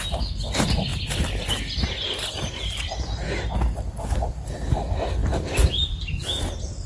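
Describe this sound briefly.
Footsteps and rustling through long grass, with scattered bird chirps in the background.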